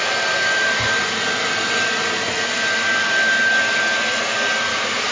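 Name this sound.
hair dryer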